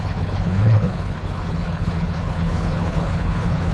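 Pagani Huayra Roadster's twin-turbo V12 idling steadily, with a short blip of the throttle about a second in.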